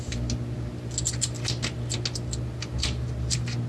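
Small pink scissors snipping at the plastic-foil wrapper of a LEGO blind bag: irregular sharp snips and clicks, bunched together about a second in, over a steady low hum.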